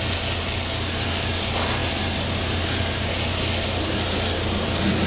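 Paint spraying: a steady, unbroken hiss of silver paint being sprayed on as a first dusting coat, over a steady low hum.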